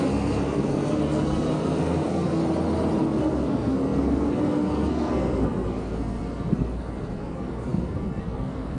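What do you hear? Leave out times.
Busy road traffic with heavy vehicles passing, a steady dense rumble.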